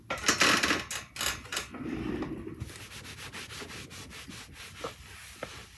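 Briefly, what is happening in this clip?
Juice sucked through a straw from a cardboard juice box: noisy slurps and rubbing.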